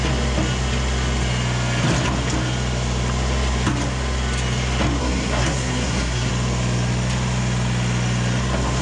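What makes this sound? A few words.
tractor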